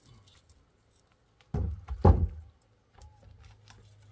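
A dull thud followed by a louder thud about half a second later.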